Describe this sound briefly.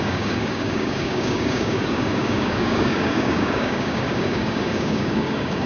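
Loaded railroad tank cars rolling past, with steel wheels clattering over the rail joints.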